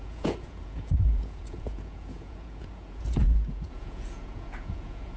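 A few dull thumps and knocks, the loudest near three and a half seconds in, as a standard poodle gets up and puts its front paws up onto a bed.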